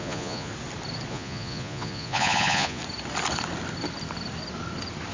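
Airsoft electric rifle firing one short full-auto burst of about half a second, about two seconds in. A few fainter sharp cracks follow shortly after.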